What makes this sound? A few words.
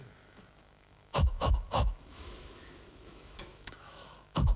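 sticks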